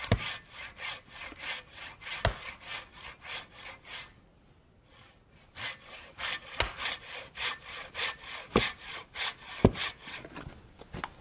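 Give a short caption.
A hatchet strikes a wooden pole in a series of sharp, evenly spaced blows.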